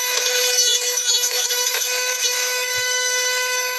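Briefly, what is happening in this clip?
High-speed rotary carving tool running with a steady high whine while cutting wood.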